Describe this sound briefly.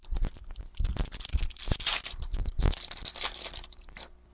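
Baseball trading cards handled by hand: rustling and scraping as cards slide against each other, with small clicks.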